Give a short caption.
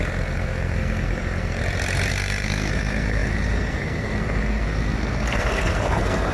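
Vintage tractor engines running at low revs, a steady, deep engine note.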